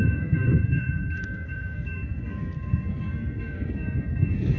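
Distant BNSF freight train's diesel locomotives approaching, heard as an uneven low rumble that is loudest at the start and eases off slightly, with a few faint steady high tones above it.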